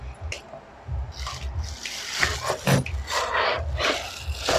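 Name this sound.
plastic bag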